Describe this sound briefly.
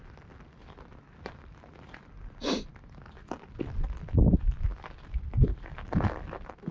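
Footsteps crunching on a wet forest track, short irregular steps throughout.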